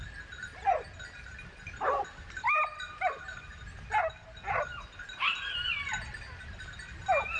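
A dog giving a string of short, high yips and barks, about one a second, a few drawn out into whines that slide up and down in pitch.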